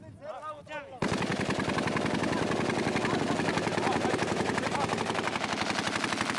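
A brief shout, then a long, unbroken burst of rapid automatic gunfire beginning about a second in and lasting about six seconds.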